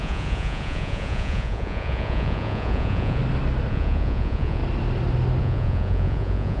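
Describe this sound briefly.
Busy street traffic: buses and cars running past in a steady rumble, with wind buffeting the microphone.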